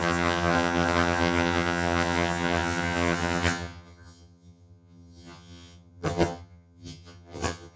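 Vitamix blender motor running at high speed, mixing eggs and milk, then switched off about four seconds in and quickly spinning down. A few sharp knocks follow, the loudest about two seconds later, as the blender is handled and the container lifted off the motor base.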